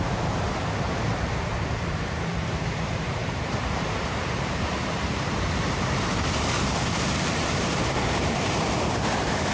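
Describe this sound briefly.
Ocean surf breaking along the shore: a continuous wash of whitewater.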